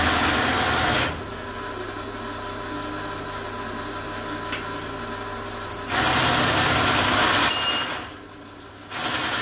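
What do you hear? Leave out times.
Bench drill press running as an 8 mm twist drill bores a through hole in a metal part held in a vise. The cutting comes in several loud stretches.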